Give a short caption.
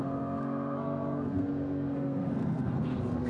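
BMW E36 M3's straight-six engine heard from inside the cabin, pulling hard at high revs on track. Its pitch drops and climbs back several times as the driver lifts and changes gear.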